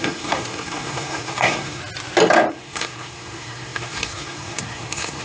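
Knife and fork cutting through a crisp, pan-fried cheese katmer pastry, giving scattered crackles and crunches, the loudest about two seconds in, over a faint steady hiss.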